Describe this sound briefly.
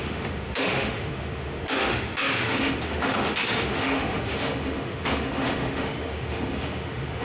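Hand hammer striking the steel ash pan hardware of a steam locomotive, metal on metal, knocking the fittings loose so the ash pan can be dropped.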